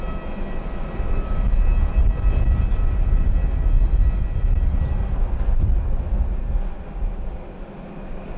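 Beechcraft King Air twin turboprop approaching and landing: steady engine and propeller hum with several held tones that fade about halfway through. Heavy gusting wind rumbles on the microphone underneath and eases near the end.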